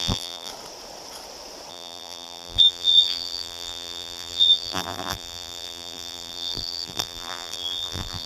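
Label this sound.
river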